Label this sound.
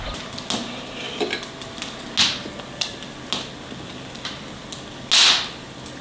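taps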